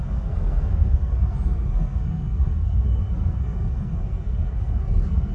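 Docklands Light Railway train running slowly along the track, heard from on board: a steady low rumble with a faint high whine above it.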